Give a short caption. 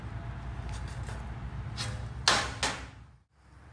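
Sharp metal clanks of exhaust pipe parts being handled and fitted: two close together.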